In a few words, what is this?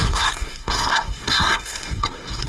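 hand tool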